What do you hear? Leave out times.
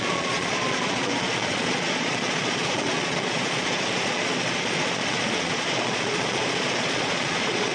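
Puzzolana cone crusher running and crushing stone, a loud steady noise of machinery and rock.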